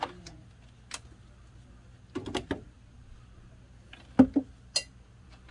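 Scattered clicks and light knocks of a multimeter and its test leads being handled at an open breaker panel before a voltage check. There is a small cluster about two seconds in and the loudest clicks near four to four and a half seconds in, over a faint low hum.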